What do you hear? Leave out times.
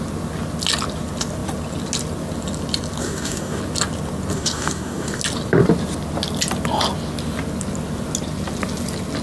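Close-up eating sounds of people chewing beef stew and rice eaten by hand.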